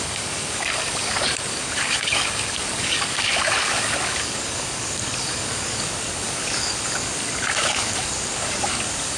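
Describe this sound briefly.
Soft water sloshing and small splashes as someone wades thigh-deep in a pond.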